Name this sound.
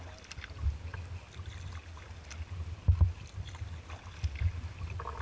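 kayak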